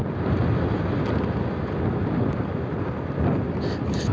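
Wind buffeting the microphone on a moving motorcycle, an even rush with the bike's engine and tyres running underneath.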